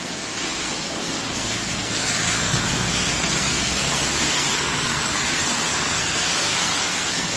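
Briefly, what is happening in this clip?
Steady hiss of road traffic on a rain-soaked street, tyres swishing on wet tarmac with engines running.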